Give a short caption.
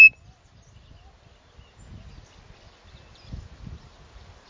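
Wooden bird-call whistle (pio) blown by mouth.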